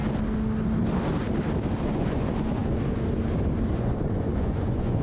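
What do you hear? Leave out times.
Wind rushing over the camera microphone of a moving motorcycle at road speed, steady throughout, with the bike's engine humming evenly underneath.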